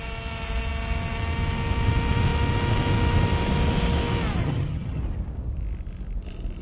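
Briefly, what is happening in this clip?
Multiplex Easy Star's electric motor and propeller whining steadily, picked up by the camera on the plane with wind rushing over the airframe.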